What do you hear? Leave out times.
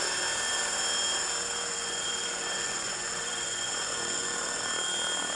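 Frenzy 600E electric RC helicopter on a 5S battery hovering: a steady high-pitched whine from its brushless motor and drivetrain, with rotor noise underneath.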